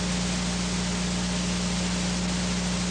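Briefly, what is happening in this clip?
A steady, loud hiss with a constant low hum underneath and nothing else. This is the noise-filled audio of an old videotape recording while a broadcast countdown clock is on screen.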